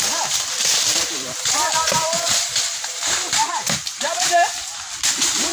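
Machete strokes chopping into brush and undergrowth: sharp, irregular strikes roughly every second or so. Voices talk in the background between the strokes.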